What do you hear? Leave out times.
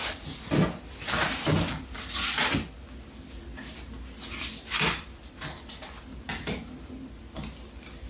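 Small cardstock calendar cards handled and shuffled on a desk.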